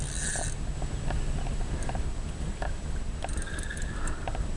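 Fishing reel being worked while a fish is on the line: scattered light clicks and two short whirring bursts, one at the start and one near the end, over a low rumble of wind on the microphone.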